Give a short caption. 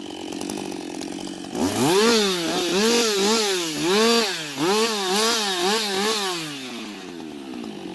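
Husqvarna 560 XP two-stroke chainsaw idling.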